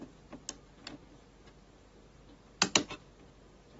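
Light clicks and taps from a hand handling a model railway layout, with a quick run of three or four sharper clicks near the end as the hand reaches the layout's built-in controller panel.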